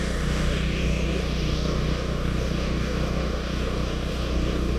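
A steady, unchanging low drone like a running engine, with an even background hiss.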